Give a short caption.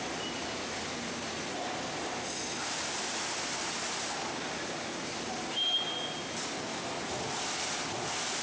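Trumpf TC500R CNC turret punch press punching sheet steel: a loud, continuous, rapid clatter of punch strokes over the machine's running noise, with a short high chirp late on.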